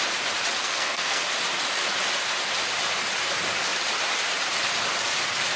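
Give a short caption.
Steady rain falling through trees, a dense patter of drops.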